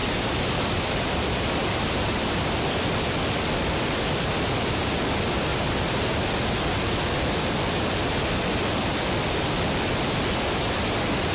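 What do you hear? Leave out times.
Loud, steady rush of wind and engine noise from an Aeronca Chief light aircraft in cruising flight, picked up by an action camera mounted on the outside of the fuselage; an even noise with no distinct tones and no change.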